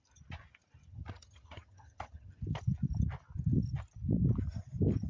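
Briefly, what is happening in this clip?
Footsteps on a dirt trail.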